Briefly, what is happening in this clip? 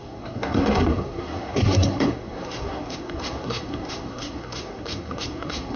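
Hand spray bottle spritzing water mixed with Dettol over dishes in a loaded dishwasher rack: several short sprays at uneven intervals, with light clicks and knocks of handling between them.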